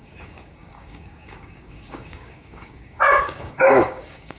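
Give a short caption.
Belgian Malinois puppy barking.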